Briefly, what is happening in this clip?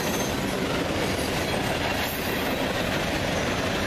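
Freight train rolling through a grade crossing, a steady noise of wagons running over the rails with no break.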